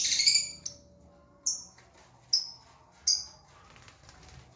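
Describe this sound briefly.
Lovebirds chattering.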